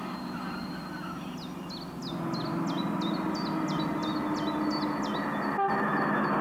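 G-scale model diesel locomotive running on garden railway track, with one very short horn toot about six seconds in, after which its running noise grows louder. A series of quick, high falling chirps, about three a second, sounds in the first half.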